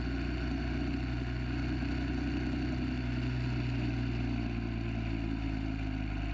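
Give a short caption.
1930 Terrot 350 HST's single-cylinder engine running steadily under load, heard from a camera mounted on the moving motorcycle.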